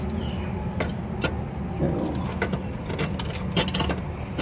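Sharp metallic clinks and taps as a new catalytic converter's steel pipe knocks against the rusty exhaust pipe and flange while it is worked into place by hand, about a handful of separate clicks. A steady low rumble runs underneath.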